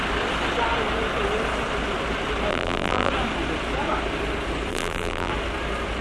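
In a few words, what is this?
rooster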